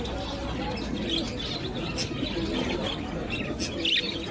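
Birds chirping in the background, with one louder short falling chirp about four seconds in.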